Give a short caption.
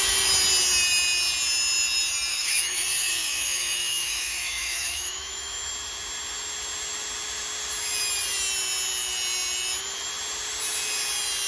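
Rotary tool with a small abrasive cutoff wheel running at high speed, cutting off the protruding end of a thread-repair coil installed in an aluminium transmission case.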